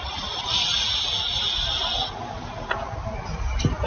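A steady high hiss lasting about two seconds, then a single small click, over a faint low rumble of distant traffic.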